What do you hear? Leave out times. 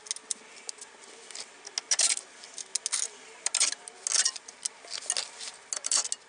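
Cordless ratchet spinning out underbody panel bolts in short bursts, with sharp metallic clicks and ticks in between.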